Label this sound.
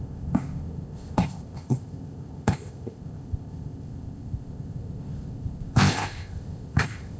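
basketball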